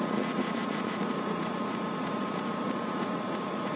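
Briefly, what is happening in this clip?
Chalk writing on a blackboard.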